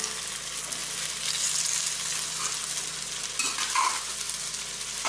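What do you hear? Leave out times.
Green caterpillars sizzling as they fry in a pan, with a steady hiss.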